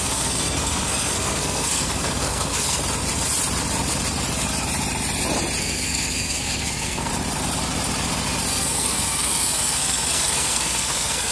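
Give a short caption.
Homemade bandsaw mill running steadily as its blade rips a teak plank lengthwise, a machine drone under the hiss of the cut.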